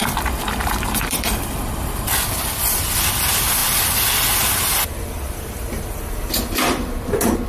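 Chopsticks clicking against a stainless steel pot as ramen noodles are stirred in boiling water. Then the steady hiss of the pot at a hard, foaming boil, which cuts off abruptly. Near the end comes a sharp knock and a few lighter clinks.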